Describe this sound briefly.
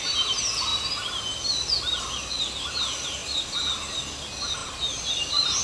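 A flock of small birds chirping and chattering all at once.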